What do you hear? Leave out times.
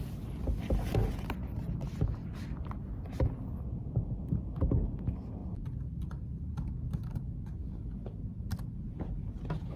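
Light knocks and clicks of small objects being handled and set down on a hard surface, a few of them sharp.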